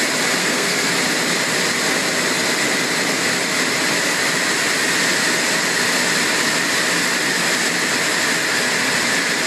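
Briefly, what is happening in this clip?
Cockpit noise inside a two-seat Eurofighter Typhoon in flight: a steady loud rush of jet engine and airflow noise.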